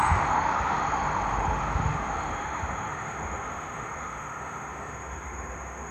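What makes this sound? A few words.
car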